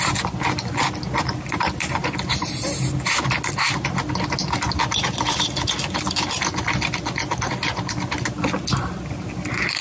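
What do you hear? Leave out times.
A person biting and chewing a fried, potato-cube-coated mozzarella corn dog, with irregular crisp crunches of the fried coating.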